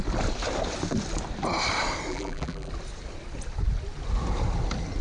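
Water splashing and sloshing around a paddleboard in a shallow river, in several irregular strokes, the loudest about two seconds in, with wind rumbling on the microphone.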